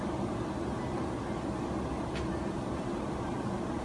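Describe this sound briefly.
Steady low roar of an airliner in flight, engine and airflow noise as heard inside the passenger cabin.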